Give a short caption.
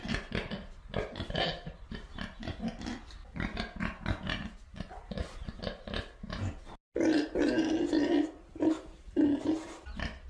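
Pigs grunting and oinking in a continuous stream, broken by a few abrupt, very short silent gaps.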